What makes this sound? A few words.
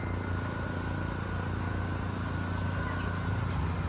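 truck engine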